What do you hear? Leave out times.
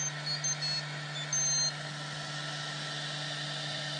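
MakerBot Replicator 2 3D printer running.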